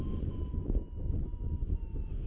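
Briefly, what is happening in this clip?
Paragliding variometer beeping in a fast run of short beeps, the tone that signals the glider is climbing in lift.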